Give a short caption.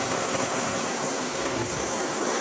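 Wood-Mizer LT70 portable band sawmill cutting a teak log lengthwise.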